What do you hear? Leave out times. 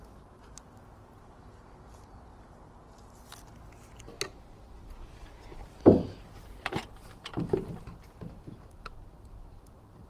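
A few heavy knocks as a plywood panel is set into the deck opening.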